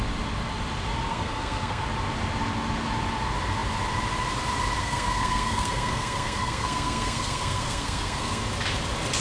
Berlin Bürknerstr., backyard window - storm approaching
autumn morning, a storm is approaching, unusual sounds in the backyard, unquiet air
(Sony PCM D50, Primo EM172)